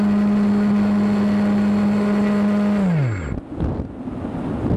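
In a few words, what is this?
RC plane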